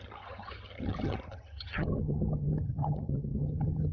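Swamp water sloshing and gurgling against a GoPro worn by a hunting dog as it moves through the water. About two seconds in there is a sharp knock, then loud, muffled low churning of water against the camera.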